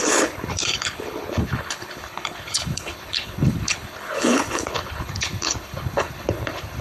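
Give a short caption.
Close-up eating sounds: instant noodles and kimchi being slurped and chewed, with metal chopsticks clicking against a ceramic plate now and then in short, irregular sounds.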